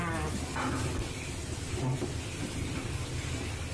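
A woman laughing briefly at the start, then a steady hiss from the aluminium kettle steaming grated cassava for putu on a gas ring, with a couple of light knocks from the wooden spoon in the steamer about one and two seconds in.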